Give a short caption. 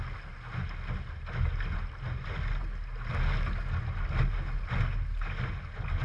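Water rushing and slapping against the hull of a small sailboat under way, with frequent sharp splashes, over a heavy low rumble of wind buffeting the microphone.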